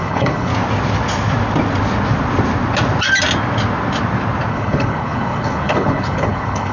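Scattered clicks and knocks from a 1977 Chevy C10 pickup as its driver's door is opened and the three-on-the-tree column-shift linkage is moved into reverse, over a steady low hiss. The loudest is a quick pair of clacks with a short squeak a little before the middle.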